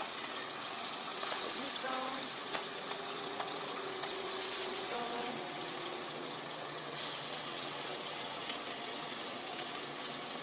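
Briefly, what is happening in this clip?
Raw chicken pieces sizzling steadily in caramelized sugar and oil in a hot pot: the sugar browning step of a Dominican pollo guisado, searing and colouring the chicken.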